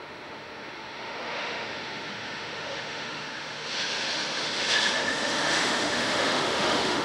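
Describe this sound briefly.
Boeing 767-330ER airliner's jet engines on final approach, passing low overhead with landing gear down.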